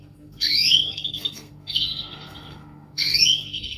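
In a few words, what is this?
finch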